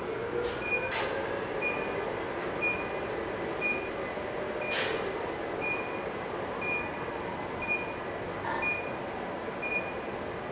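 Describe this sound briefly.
Automated greenhouse bench-transport machinery running.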